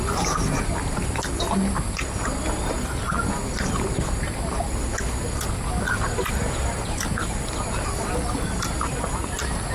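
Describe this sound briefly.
Two people chewing and smacking their lips while eating by hand: faint.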